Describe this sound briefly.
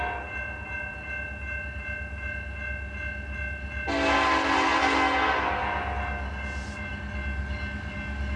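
Norfolk Southern diesel locomotive sounding its multi-tone air horn in about six separate blasts as it approaches a grade crossing, the first few short and the later ones long. Underneath runs the low rumble of the approaching train.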